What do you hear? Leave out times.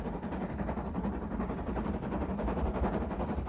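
BR Standard Class 4 steam locomotive approaching under steam, its exhaust beats coming as a fast, dense chuffing that grows steadily louder as it nears.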